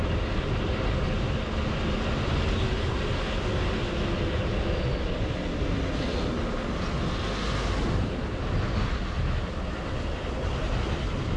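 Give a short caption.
Motorcycle engine running under way, heard from the bike, with road and wind noise over it; the engine note slides down and back up a few times as the rider eases off and on the throttle.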